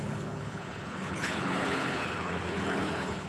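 Road traffic going by: a steady rush of engines and tyres that swells about one and a half seconds in, with a light click about a second in.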